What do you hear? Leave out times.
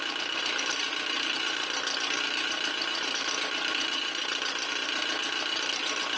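Milling machine running as an end mill cuts a slot into a round metal shaft: a steady mechanical drone with several high, constant tones, unbroken throughout.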